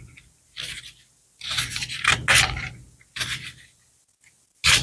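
Paper pages of a book being leafed through: several short rustles, with a sharper page flick near the end.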